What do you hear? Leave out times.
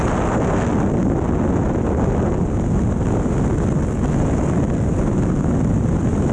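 Freefall wind rushing at high speed over an arm-held action camera's microphone during a tandem skydive: a loud, steady buffeting rush of air.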